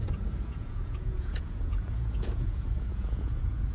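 Low, steady rumble of a car's engine and tyres heard from inside the cabin as the car slows to pull over, with a couple of faint clicks.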